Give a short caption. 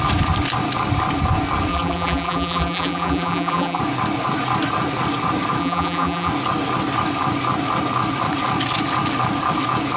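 A steady mechanical hum with a fast, regular pulse, with a few sharp clicks from the cardboard strips being pushed between the tyre and the rim.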